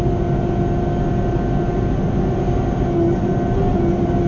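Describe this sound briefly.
Mercedes-Benz Conecto articulated city bus pulling away, heard from inside.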